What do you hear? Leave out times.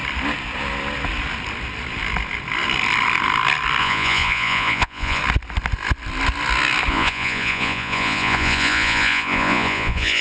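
KTM 350 SX-F four-stroke single-cylinder motocross engine at race pace, its pitch rising and falling again and again as it revs through the gears, under a heavy rush of wind noise on the helmet-mounted camera.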